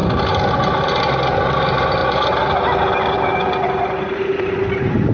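Bumper boats' small motors running steadily, a constant drone with a held tone. A louder low rumble rises near the end.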